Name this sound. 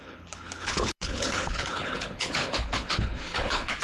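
airsoft gun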